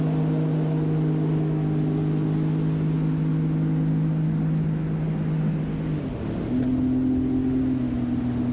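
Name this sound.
jet ski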